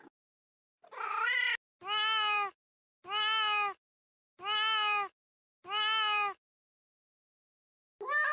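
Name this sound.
cat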